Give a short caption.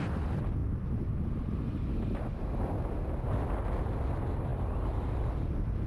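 A moving car's low, steady road and engine rumble, with wind buffeting the microphone.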